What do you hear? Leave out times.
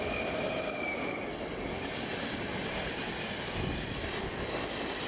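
ČD class 471 CityElefant double-deck electric multiple units running past.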